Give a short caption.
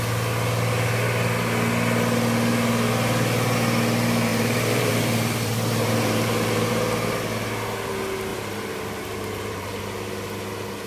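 Diesel engines of loaded trucks running slowly uphill on a wet road, a steady drone under the hiss of heavy rain and tyre spray.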